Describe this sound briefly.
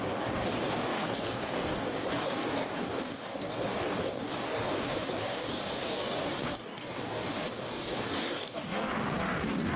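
Wind rushing and buffeting over the microphone of a handlebar-mounted camera on a moving road bike, mixed with tyre noise from the road.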